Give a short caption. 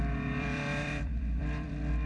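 Mazda Miata race car's four-cylinder engine heard from inside the cockpit, revving up and dropping again and again as it shifts and brakes around the track, with short bursts of noise laid over it.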